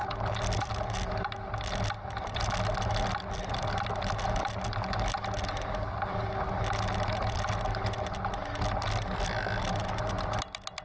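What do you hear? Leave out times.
Trek Stache 9 29+ hardtail mountain bike ridden over a rocky trail: steady rolling rumble with constant rattling and knocking from the bike.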